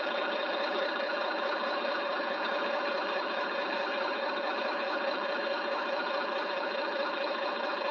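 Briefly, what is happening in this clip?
RC truck sound unit playing a simulated diesel engine idling, with a steady, evenly pulsing note.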